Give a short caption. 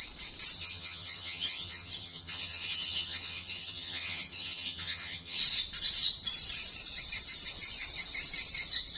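Swiftlets chirping: a dense, continuous chatter of rapid high-pitched chirps, dipping briefly in loudness a few times.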